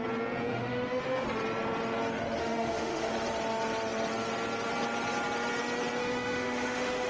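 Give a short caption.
Suzuki GSX-R1000 inline-four engine running under way.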